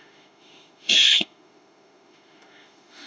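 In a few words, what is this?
breath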